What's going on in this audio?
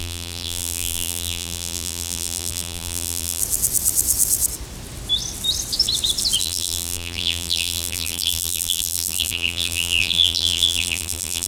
Soundscapes > Nature
Morvan Grillons juin25 2
Quiet summer forest ambiance near Morvan, Bourgogne, France. Close recording of cicadas / crickets and some birds : blackcap, eurasian linnet, chiffchaff. Some light wind and a few bees. 2 x EM272 mics in a kind of AB stereo July 2025
insects, crickets, nature, birds, grillons, field-recording, morvan, orthoptera, summer, forest, cicadas